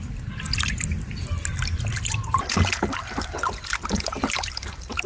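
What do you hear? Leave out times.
Hands washing raw chicken drumsticks in a plastic basin of water: irregular splashing, sloshing and dripping as the pieces are rubbed and turned in the water.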